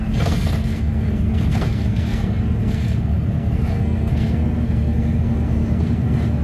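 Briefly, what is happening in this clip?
Bus engine and road noise heard from inside the passenger saloon while the bus is under way.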